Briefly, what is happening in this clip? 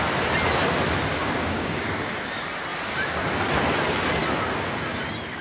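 Ocean surf.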